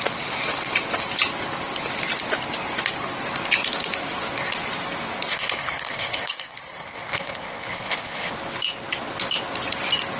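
Scattered light clinks of a metal ladle and utensils against a ceramic bowl and a cast-iron pan, a dozen or so short strikes spread through.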